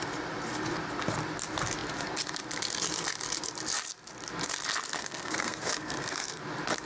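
Foil wrapper of a trading-card pack crinkling and tearing in the hands as it is opened, a run of short crackly rustles with a brief lull about halfway.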